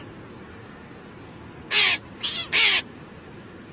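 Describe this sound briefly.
A crow cawing.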